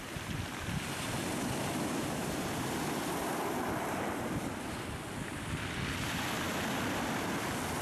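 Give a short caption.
Sea waves breaking and washing up a pebble beach.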